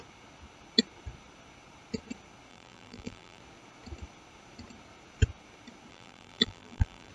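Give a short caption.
Computer mouse clicking.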